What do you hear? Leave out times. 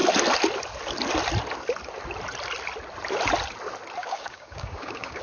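Choppy water lapping and splashing on a reservoir, an uneven wash.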